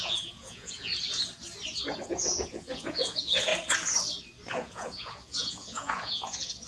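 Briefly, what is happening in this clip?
Small birds chirping and twittering, many short high calls in quick, overlapping succession.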